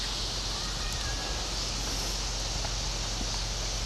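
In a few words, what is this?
sigh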